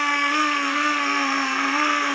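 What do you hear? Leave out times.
Skil cordless hammer drill running under load, its bit boring into concrete: a steady motor whine whose pitch sags a little and wavers as the bit bites.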